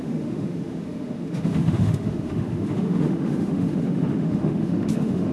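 Cabin noise of a Boeing 737-700 landing: a steady low rumble, with a jolt about one and a half seconds in as the main wheels touch down. After it the rumble stays louder as the jet rolls out on the runway with its ground spoilers up.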